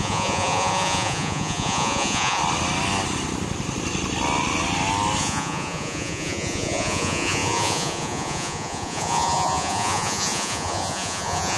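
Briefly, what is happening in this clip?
Road traffic: vehicles passing one after another, their sound swelling and fading, with a few sharp clicks along the way.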